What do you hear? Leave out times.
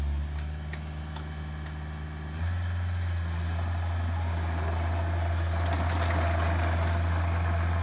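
Bobcat 430 mini excavator's diesel engine running steadily while the machine moves and swings on the gravel.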